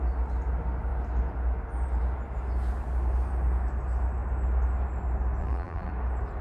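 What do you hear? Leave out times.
Small birds chirping again and again over a steady low rumble.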